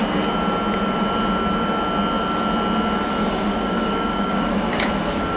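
Star Lift traction lift at a landing: a steady electrical hum with a thin whine while the car doors slide open, the lower hum stopping about four and a half seconds in, then a couple of light clicks.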